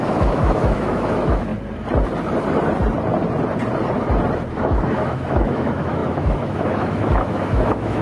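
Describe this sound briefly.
Wind buffeting the microphone of a hand-held phone, a loud steady rushing.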